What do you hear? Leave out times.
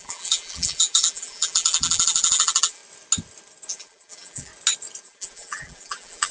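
Cooking utensils clinking and scraping against a frying pan, over a faint sizzle from butter in the pan.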